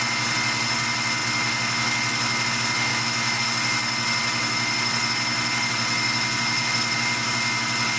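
Tormach PCNC 1100 mill running as a Duality lathe at constant spindle speed, turning an aluminum spike on a finish pass: a steady machine whine with several high tones over a hum.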